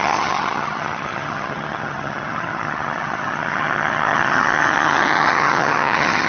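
Highway traffic passing: a lull of steady road noise, then a vehicle's tyre and engine rush that swells to a peak about five seconds in and fades again.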